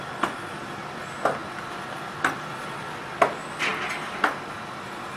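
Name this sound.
footsteps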